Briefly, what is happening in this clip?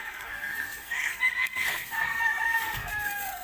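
Roosters crowing, about six long crows one after another, some close together.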